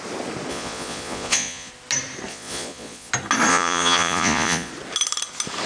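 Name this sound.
torque wrench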